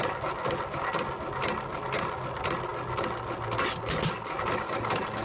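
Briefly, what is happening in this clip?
1919 Hercules Model E 3 HP hit-and-miss stationary gasoline engine running slowly, with a steady clatter from its valve gear and linkage.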